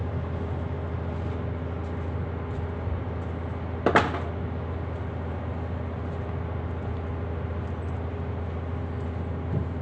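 A steady low hum, with one sharp clank about three and a half seconds in as a tool knocks against the bare engine's metal.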